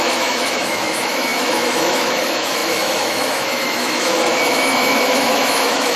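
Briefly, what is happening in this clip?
A few clicks.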